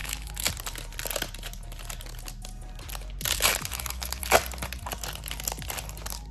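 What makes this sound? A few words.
booster pack wrapper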